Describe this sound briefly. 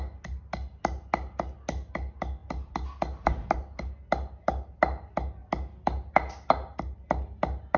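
Pestle pounding in a mortar, crushing cardamom pods with whole almonds and peppercorns.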